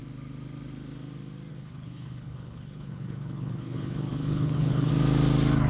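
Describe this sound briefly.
2017 Triumph Street Cup 900's parallel-twin engine on its original exhaust in a drive-by.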